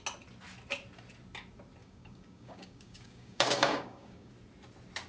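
Metal ticks and clicks of a lathe's cast-iron steady rest being handled as it is taken off the workpiece and its hinged top opened, with one louder clatter about three and a half seconds in.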